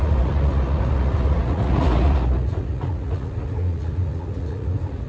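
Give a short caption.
Inside a Scania K320UB hybrid bus under way.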